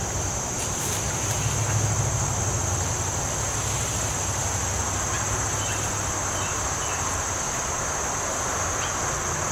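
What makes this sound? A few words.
insects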